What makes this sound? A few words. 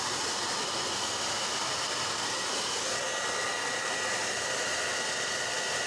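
hair dryer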